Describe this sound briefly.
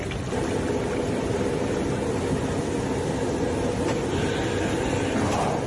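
Steady noisy hiss of a large aluminium pot of chicken curry boiling hard over a gas flame.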